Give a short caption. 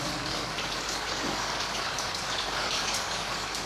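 A faint low hum.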